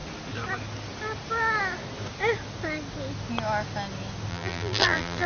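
A toddler babbling in a string of short, high-pitched wordless calls that rise and fall, over a faint steady low hum.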